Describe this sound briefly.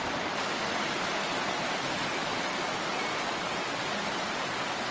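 Whitewater rapids on a river slalom course rushing steadily, a loud even wash of water noise.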